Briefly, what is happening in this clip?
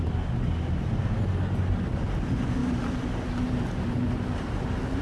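Car engine running with road and wind noise, heard from inside the moving vehicle; a steady low engine hum that wavers slightly in pitch under a constant rushing noise.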